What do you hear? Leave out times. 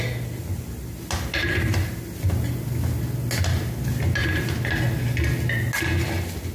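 Steel spoon scraping and knocking against a frying pan while stirring and mashing spiced potato filling, in irregular clinks and scrapes.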